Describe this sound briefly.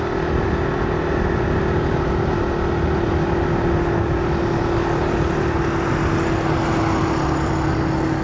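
Motorcycle engine running on the move through a loud aftermarket can-style ('de lata') exhaust, with wind rush over it. The engine note holds steady.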